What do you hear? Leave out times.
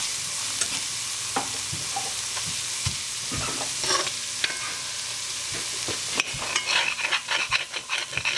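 Grated garlic frying in hot vegetable oil, sizzling steadily on medium-high heat. A metal spoon stirs it, scraping and knocking against the pot now and then.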